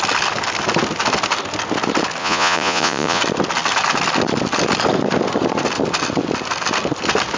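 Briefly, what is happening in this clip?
Bicycle rolling over wooden boardwalk planks: a dense, uneven rattle of clicks as the tyres cross the board joints, with wind buffeting the microphone.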